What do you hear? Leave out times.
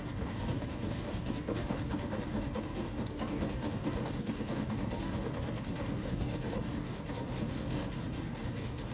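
A machine or motor running steadily with an engine-like hum.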